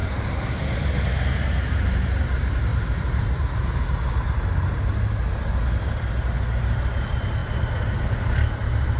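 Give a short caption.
Diesel engines of vintage trucks running and driving slowly past, their low note swelling and easing off as each one moves, with a hiss of air brakes.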